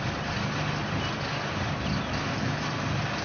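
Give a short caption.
A machine running steadily: a continuous low hum with an even rushing noise over it.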